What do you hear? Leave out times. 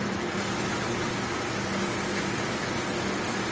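Large Champion commercial dishwashing machine running, a loud steady wash noise with a constant motor hum.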